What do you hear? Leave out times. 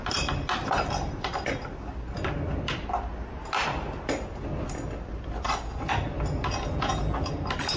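Irregular clicks and metal taps as a battery hold-down bracket is worked into place over a car battery in the battery cage.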